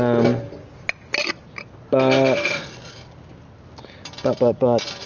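Roasted coffee beans rattling and clinking against a glass jar as a hand pushes into them, with several sharp clicks, along with a few short wordless vocal sounds.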